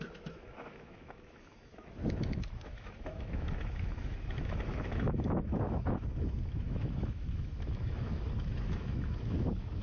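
Wind rushing over the microphone of a mountain bike rider on a trail, along with the rolling noise and rattle of the bike. It starts quieter with a few sharp clicks, then about two seconds in swells to a steady, loud rumble as the bike picks up speed.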